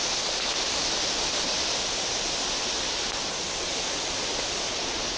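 Steady rush of falling and running water from the Moon Waterfall, about 120 m high, and the fast river below it, an even hiss with no change. One faint click a little past the middle.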